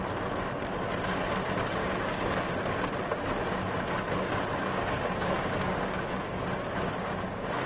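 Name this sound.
rain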